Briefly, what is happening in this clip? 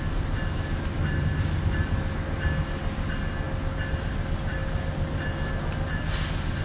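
VIA Rail passenger train standing at the platform, its diesel locomotive idling with a steady low rumble.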